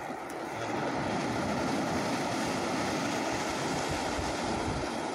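Sea waves breaking and washing over shoreline rocks, a steady rushing that swells about half a second in.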